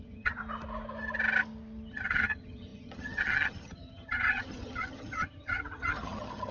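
Wild turkey toms gobbling, a run of rattling gobbles about a second apart.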